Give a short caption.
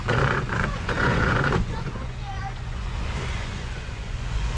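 Jeep engines running at low speed as the Jeeps crawl up a rutted dirt trail: a steady low rumble that swells at times.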